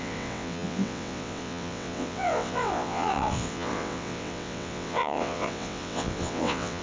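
Shih Tzu puppy whining and yipping in short cries that fall in pitch: a cluster about two and a half seconds in and a louder one about five seconds in. A few soft clicks follow near the end.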